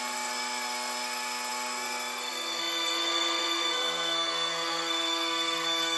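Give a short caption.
Onboard sound of the LoRyder aircraft's motor and propeller: a steady buzzing whine in flight.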